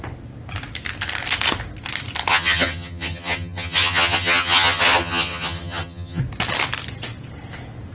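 Trading-card pack wrapper being torn open and crinkled by hand: a run of crackly tearing and crinkling rustles, loudest in the middle, fading out near the end.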